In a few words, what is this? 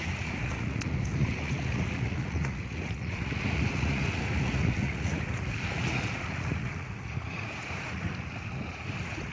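lake waves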